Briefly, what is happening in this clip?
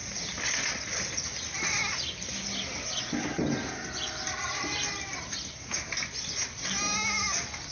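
A herd of goats bleating, one call after another and sometimes overlapping, several of the bleats with a quavering tremble.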